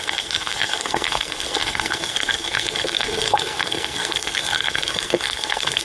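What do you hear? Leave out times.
Underwater reef ambience: a steady crackle of many tiny, irregular clicks, the sound of snapping shrimp on a coral reef.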